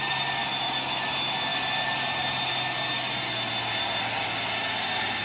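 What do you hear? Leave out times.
Heavy diesel engine of a Mitsubishi Fuso tanker truck running steadily as the truck moves slowly along a muddy road, with a low, even hum.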